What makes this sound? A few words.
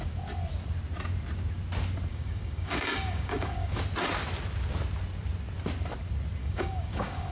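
harvesting sickle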